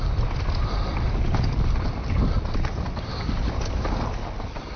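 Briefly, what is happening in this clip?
Wind noise on an action camera's microphone on a downhill mountain bike at speed, with tyres rumbling over a dirt trail and many small knocks and rattles from the bike over bumps.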